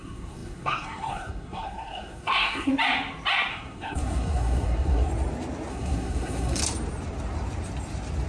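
A dog gives a few short falling whines, then three loud barks in quick succession. A low rumbling noise follows.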